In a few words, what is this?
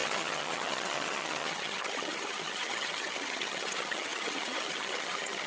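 stream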